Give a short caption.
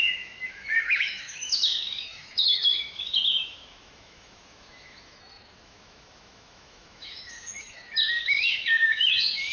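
Birds singing.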